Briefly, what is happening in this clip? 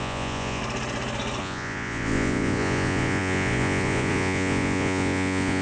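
Frontier OS23 portable bandsaw mill's small gasoline engine running.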